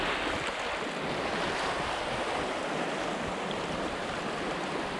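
Fast river current rushing and churning over shallow riffles around an inflatable kayak, a steady, even rush with wind buffeting the microphone.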